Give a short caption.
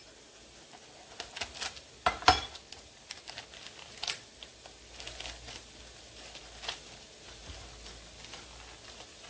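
Plastic cling film crinkling and crackling as it is pulled off a plastic tray of mushrooms.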